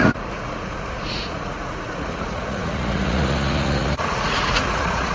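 Fire engine diesel engines running at idle at an emergency scene, with one engine rising in pitch as it revs for about a second midway. A short high beep comes about half a second in.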